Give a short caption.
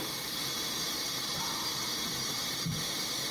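Water running from a bathroom sink faucet into a balloon held over the spout, a steady hiss as the water balloon fills.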